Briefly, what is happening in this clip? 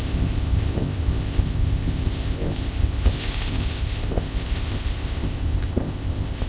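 Steady low rumble inside a parked car in rain, with the windshield wipers sweeping across the wet glass now and then.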